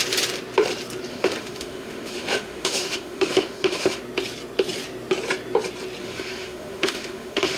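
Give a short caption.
A utensil clinking and scraping against a plastic bowl as seasoned corn on the cob and sausage pieces are scooped out onto aluminium foil: many short, irregular knocks and clicks over a steady low hum.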